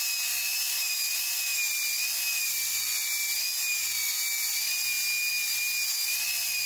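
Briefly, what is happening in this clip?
Handheld rotary sander with a hook-and-loop disc sanding jujube wood: a steady high whine whose pitch wavers up and down throughout.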